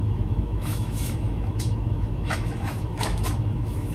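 Paper pages of a hardcover picture book being turned by hand: a handful of faint, short paper rustles and flicks.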